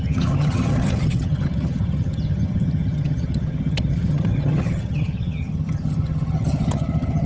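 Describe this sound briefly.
Scissors snipping pea pods off the vine.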